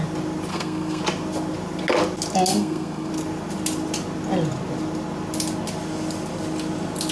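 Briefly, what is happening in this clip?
Wooden spoon knocking and scraping against aluminium frying pans as browned roe deer meat is tipped from one pan into the other.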